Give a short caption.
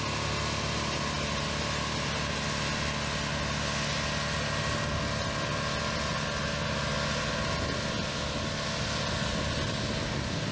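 Small garden tractor engine running steadily at an even pitch.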